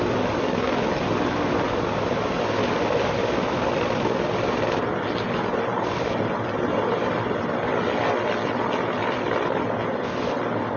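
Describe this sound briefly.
Helicopter taking off, its engines and rotor running steadily and unbroken as it lifts off and hovers.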